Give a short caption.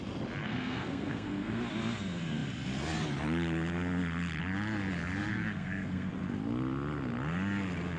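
Motocross dirt bikes revving hard on a dirt track, the engine note rising and falling again and again as riders pass and take a jump.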